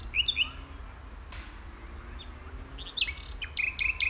Hasenheide, Columbiadamm, Berlin - Nightingale, traffic and funfair noise
Hasenheide park, Berlin, this nightingale could not be disturbed by the approaching recordist... she continued singing further sounds of the near by funfair, distant traffic, etc.
(Sony PCM D50, DPA4060)
Berlin, Germany, 8 May 2019, 20:30